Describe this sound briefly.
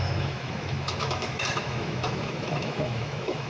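Irregular light clicks and knocks as an opened rice cooker's housing and internal parts are handled and turned over.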